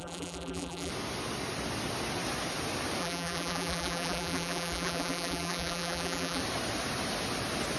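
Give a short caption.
Waterfall cascading over rock into a pool.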